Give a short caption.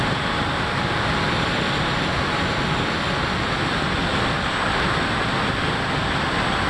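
Steady wind rush and the even whine of a Bixler RC plane's electric motor and propeller at constant throttle, heard from a camera mounted on the plane in flight.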